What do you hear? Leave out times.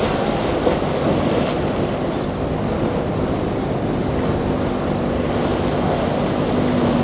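Center-console fishing boat's engine running under way through choppy surf.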